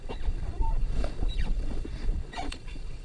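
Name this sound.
wind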